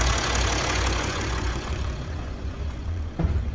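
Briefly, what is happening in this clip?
Mercedes-Benz E-Class (W211) engine idling steadily.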